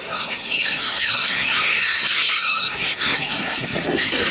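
A flock of gulls calling: many overlapping, high squealing calls, one over another.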